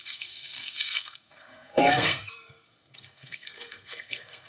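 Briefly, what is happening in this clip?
Chopped cauliflower, peas and tomato being mixed by hand in a steel bowl: many small irregular clicks and rustles.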